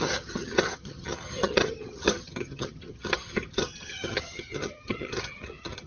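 Close-up chewing of mouthfuls of raw cornstarch: a dense run of small irregular crunches and clicks, with a plastic scoop digging into the powder.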